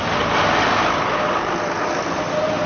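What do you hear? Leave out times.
A line of vintage and classic tractors, among them a grey Ferguson and a blue Ford, driving past one after another with their engines running steadily; the sound swells as each one comes close and eases as it goes by.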